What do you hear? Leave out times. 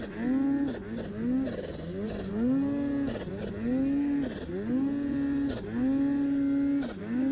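Snowmobile engine revved over and over as the rider blips the throttle riding through deep powder.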